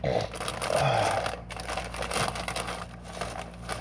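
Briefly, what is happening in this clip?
Foil-lined potato chip bag crinkling and crackling as it is pulled open and handled.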